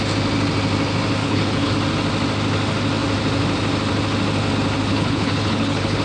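Generator set's engine running steadily close by, a constant low hum with no change in speed.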